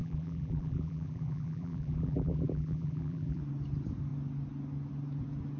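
A steady low engine hum, like a motor vehicle running, with a few short low knocks about half a second in and again near the middle.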